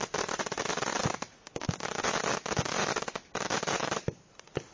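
Aerial firework battery firing: rapid sharp pops and bangs mixed with dense crackling from bursting crackle stars, coming in several volleys with short gaps between them.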